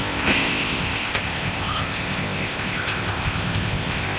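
Gasoline engine of an industrial pressure washer running steadily, driving the pump under load while it is tested for leaks at the pump head.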